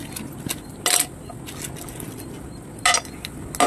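Small phuchka puris frying in hot oil in a kadai, a faint steady frying hiss. Three short metallic clinks against the pan come about one, two and three seconds in, as more dough discs go into the oil.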